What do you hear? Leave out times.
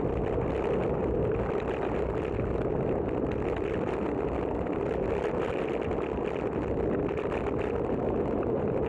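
Steady road noise picked up by a camera on a moving bicycle, with car traffic passing in the next lane.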